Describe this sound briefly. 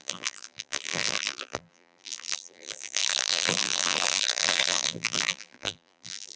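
Foil trading-card pack wrappers being torn open and crinkled by hand.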